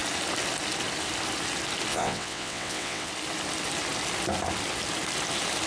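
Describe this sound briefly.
Chicken pieces frying in hot oil in a pan, a steady sizzle.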